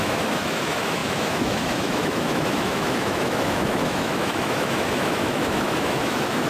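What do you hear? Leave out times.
Whitewater rapids rushing, a steady unbroken churn of fast water heard up close from a cataraft running through them.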